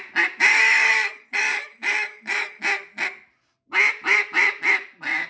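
Nose Dive double-reed duck call blown in hen-mallard quacks: a long drawn-out note about half a second in, then a string of shorter quacks that trails off. After a short pause near three and a half seconds in, a second string of quacks follows, ending lower in pitch.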